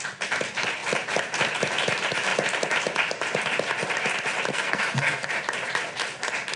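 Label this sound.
applause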